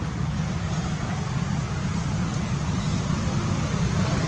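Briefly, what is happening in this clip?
Steady low rumble with an even hiss over it, getting a little louder late on; no distinct calls or knocks stand out.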